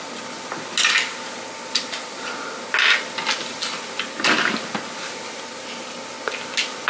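Plastic parts of a LEGO Voltron model clicking and rattling as its lion limbs are handled, pulled off and fitted back on. The sounds come as scattered short clicks and brief rattles, with the loudest near the end.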